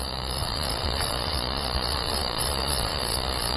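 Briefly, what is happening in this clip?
A steady, high-pitched chorus of insects such as crickets in summer fields, with a low rumble underneath.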